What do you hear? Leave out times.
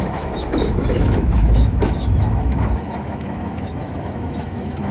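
Heavy diesel earthmoving machinery at work: rough engine noise with metallic rattles.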